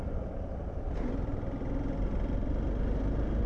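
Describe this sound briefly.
Hero Xpulse 200 motorcycle's single-cylinder engine running on the move.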